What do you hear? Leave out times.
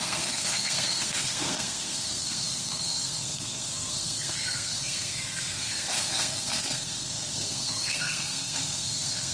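Steady outdoor forest hiss with a faint high hum, broken by a few sharp clicks.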